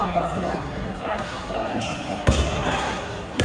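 A basketball bounced on a hardwood gym floor, twice in the second half, as a player dribbles at the free-throw line before shooting. Voices talk in the background.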